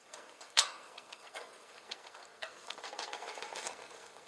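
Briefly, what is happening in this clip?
Scattered light clicks, taps and rattles of a heat pump condenser's sheet-metal cabinet panels being fitted back into place.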